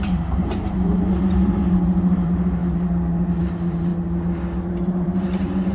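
Level crossing barriers raising: the EBI Gate 2000 barrier drives start with a couple of sharp clicks, then hum steadily as the booms lift.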